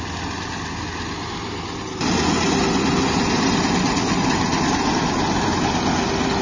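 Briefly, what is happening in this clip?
HIND combine harvester running steadily as it cuts standing wheat, its engine and harvesting machinery making a continuous mechanical drone.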